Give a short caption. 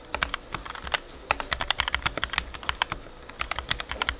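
Modded Rakk Lam Ang Lite mechanical keyboard being typed on quickly.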